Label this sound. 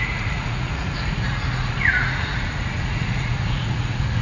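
animal call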